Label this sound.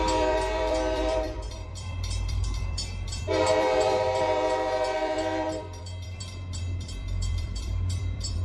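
train horn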